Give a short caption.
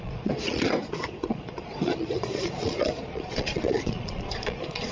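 A cardboard box being opened with scissors: the blades snip and slit packing tape, and the cardboard rubs, scrapes and knocks as the flaps are pulled and the box is turned.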